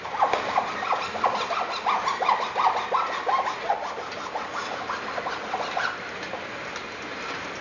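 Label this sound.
hand saw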